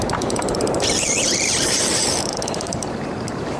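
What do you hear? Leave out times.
Fishing reel being cranked in four short spells, its gears and pawl clicking, as line is wound in on a hooked white bass.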